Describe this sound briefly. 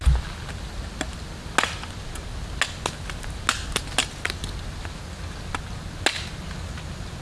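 About a dozen sharp chops, irregularly spaced, from a blade cutting into palmyra fruits.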